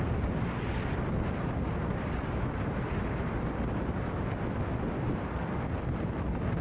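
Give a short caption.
Suzuki Raider 150 Fi single-cylinder four-stroke engine running at road speed, heard from the rider's seat under a steady rush of wind noise.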